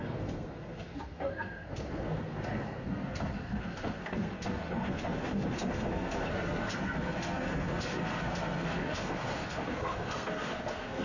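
GWR 5101 Class 2-6-2T steam tank locomotive No.4160 running slowly past at close range, with a quick run of clanks and clicks from its wheels and motion. It grows louder about two and a half seconds in as the engine comes alongside.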